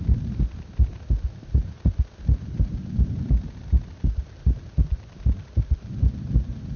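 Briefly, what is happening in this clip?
Human heartbeat, a steady train of low thumps in which each beat carries a third heart sound (S3) after the usual two.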